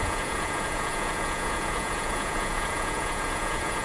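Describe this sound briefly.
Loud, overdriven dashcam recording of a car's cabin noise, an engine running with road noise.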